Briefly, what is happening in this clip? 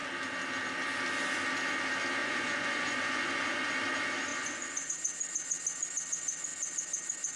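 Lathe tool chattering as it cuts into the hard steel of a four-jaw chuck body.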